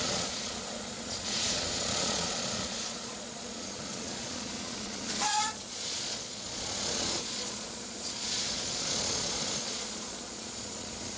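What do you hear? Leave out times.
Railway track tamping machine at work: a steady hum of its engine and hydraulics.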